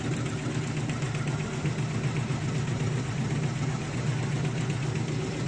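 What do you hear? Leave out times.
SGE2320EL high-speed raschel warp knitting machine with latch needles, running at speed: a steady, rapid mechanical clatter over a low hum.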